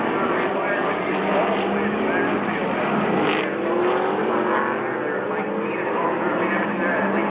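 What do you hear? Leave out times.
A field of World Challenge race cars accelerating away at the race start, many engines revving and shifting up together in overlapping rising sweeps.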